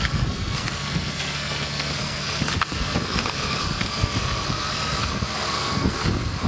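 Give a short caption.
Engines of lifted 4x4 jeeps idling steadily, with wind buffeting the microphone.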